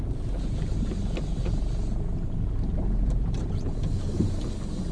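Boat engine running steadily under way, with wind and water noise and a few faint clicks.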